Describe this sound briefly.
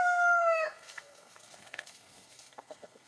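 Chickens clucking as they forage, with two long, loud calls.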